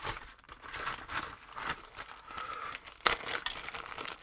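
Plastic crinkling and rustling as card sleeves and top loaders are handled, with one sharp click a little past three seconds in.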